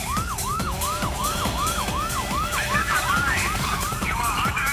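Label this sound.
siren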